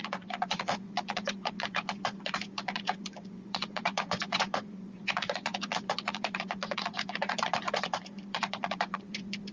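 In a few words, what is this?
keyboard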